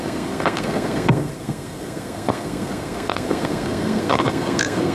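A handful of short, sharp clicks and light knocks, spread out, from handling a plaster rock as steel leg wires of a mounted bird are pushed through holes drilled in it, over a steady hiss.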